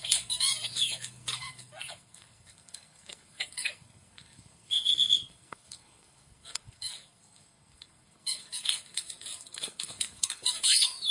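A squeaky ball squeaking over and over as a chocolate Labrador chomps on it, in quick clusters of high squeaks with a lull of a few seconds midway, busiest near the end.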